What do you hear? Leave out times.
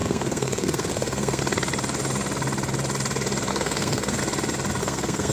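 A helicopter on the ground with its rotor turning, its engine and blades making a steady drone with a low hum.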